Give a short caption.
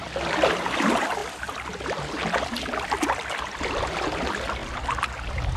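Kayak paddle strokes splashing and dripping in lake water, irregular splashes over a steady low rumble.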